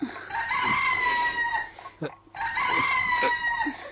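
A rooster crowing twice, each crow a long, held call lasting about a second and a half.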